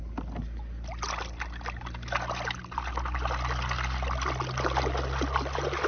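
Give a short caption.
Water in a plastic tub splashing and sloshing as a small toy car is pushed through it by hand. A few small splashes and knocks come first.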